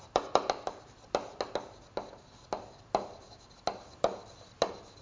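Chalk writing on a blackboard: an uneven run of sharp taps and short strokes, about four a second, as words are written out.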